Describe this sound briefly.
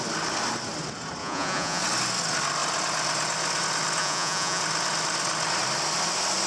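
Cummins 6CTA 8.3 turbocharged inline-six diesel running in a truck.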